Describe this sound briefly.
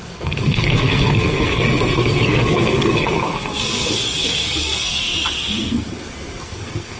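A diver breathing through a scuba regulator underwater.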